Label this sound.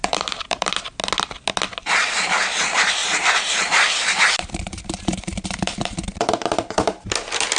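ASMR triggers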